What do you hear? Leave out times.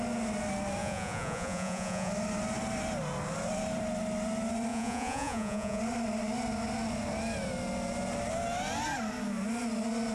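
Five-inch FPV racing quadcopter's four 2306 2500kv brushless motors and propellers, heard from the onboard camera.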